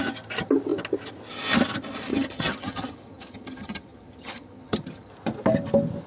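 Wooden beehive parts being handled: scattered knocks, scrapes and rubs of wood on wood, with a couple of sharper knocks near the end.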